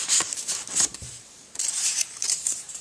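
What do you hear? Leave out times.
A sheet of origami paper being folded and creased by hand.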